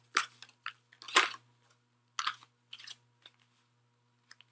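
A deck of oracle cards being shuffled and handled in the hands: a handful of short, irregular card sounds with gaps between them.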